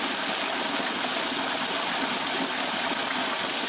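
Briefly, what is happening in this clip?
Small waterfall pouring off a rock overhang in thin streams and drops, splashing steadily onto wet ground and a shallow pool below.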